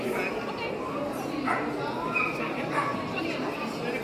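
Dogs yipping and barking in short bursts over a steady hum of crowd chatter.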